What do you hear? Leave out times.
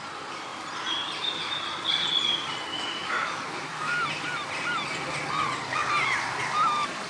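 Many birds calling at once, short overlapping calls with a few repeated higher calls standing out.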